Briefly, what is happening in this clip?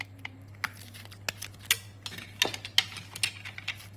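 Soft modelling clay squeezed and kneaded by hand, giving clusters of sharp clicks and crackles.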